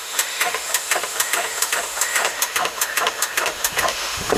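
Fortschritt E303 self-propelled mower's starting circuit clicking rapidly and irregularly, several times a second, as the ignition key is turned, without the starter engaging. The clicking is the sign of the fault that makes key starting unreliable, and its cause is unknown to the owner. Near the end a much louder, rushing mechanical noise starts.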